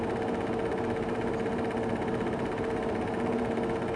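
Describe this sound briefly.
Film projector running: a steady mechanical whirr with a constant hum.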